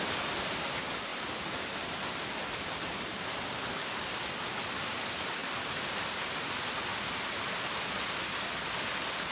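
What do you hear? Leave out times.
Small waterfall pouring steadily down a mossy rock face and splashing at its base: a constant, bright hiss of falling water.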